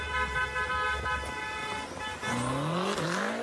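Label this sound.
car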